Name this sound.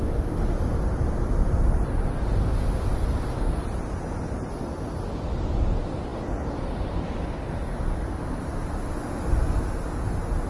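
wind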